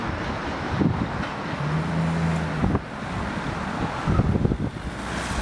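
Road traffic running steadily along a seafront road, with a brief low hum about one and a half seconds in. Wind buffets the microphone near the end.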